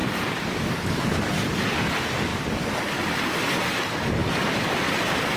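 Wind buffeting the microphone over the rush of sea water along the hulls of a sailing catamaran under way, the wash swelling and easing a few times.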